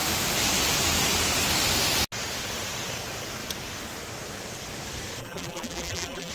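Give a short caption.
Small waterfall spilling over rock, a loud steady rush of water.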